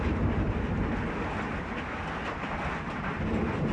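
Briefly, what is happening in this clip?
Thunder rumbling over the steady hiss of a heavy thunderstorm's rain.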